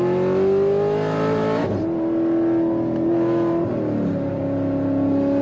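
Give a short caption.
Supercharged V8 of a C7 Corvette Z06 with a big custom-grind cam, heard inside the cabin under highway acceleration.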